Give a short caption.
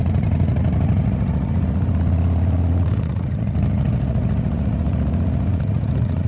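Harley-Davidson Softail Standard's Milwaukee-Eight 107 V-twin, breathing through a Jekill & Hyde exhaust with short headers and short end mufflers, being ridden along a street.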